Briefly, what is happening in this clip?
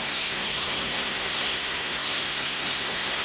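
Large horizontal band sawmill sawing lengthwise through a big log: a steady, high hiss of the blade cutting, with the machine running under it.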